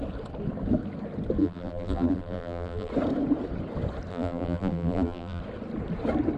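Seawater sloshing and slapping against a small fiberglass boat's hull in uneven surges.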